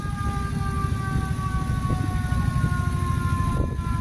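Engine of a 1940s military vehicle running at low speed, with a high whine over it that slowly falls in pitch.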